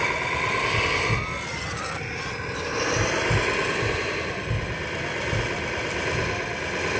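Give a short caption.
Electric motors and gearboxes of a 1/14 scale RC Cat excavator whining as the boom, arm and bucket move and the upper body swings, the pitch gliding up and down with each movement.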